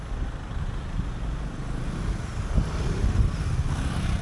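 Street traffic, with a motorcycle passing close by about two and a half seconds in; its noise swells and then fades. A low rumble runs underneath.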